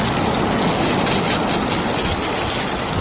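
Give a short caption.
Sea wind buffeting the microphone over the rush of surf.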